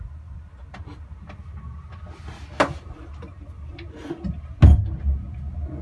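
A few light clicks and two sharp knocks inside a boat's hull, the second one, about five seconds in, the loudest and deepest, over a low steady rumble.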